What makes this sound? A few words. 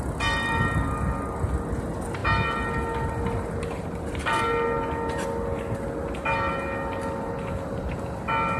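church bell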